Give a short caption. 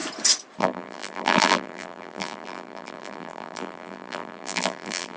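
Long steel bar clamps being handled and set around an oak frame on a plywood bench: irregular clicks, knocks and rattles of metal on wood, with a few louder knocks.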